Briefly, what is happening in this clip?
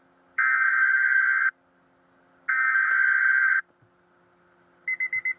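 Emergency alert data header.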